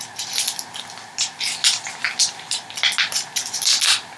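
Hi-Chew candy wrapper crinkling as it is opened by hand: a run of irregular small crackles, with two louder ones close together near the end.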